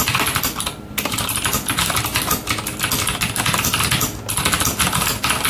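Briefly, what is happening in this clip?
Fast, continuous typing on a mechanical keyboard with clicky switches, a dense stream of key clicks broken by a few short pauses.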